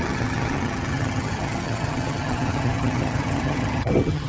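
Tractor engine running steadily at an even speed. About four seconds in the sound cuts off abruptly and gives way to wind on the microphone.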